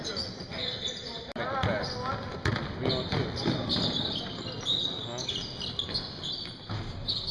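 Basketball game on a hardwood gym floor: the ball bouncing and players' feet on the court, with scattered sharp knocks and players' voices calling out in the hall.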